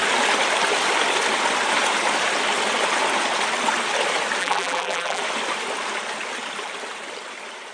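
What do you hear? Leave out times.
River water rushing steadily over rocks.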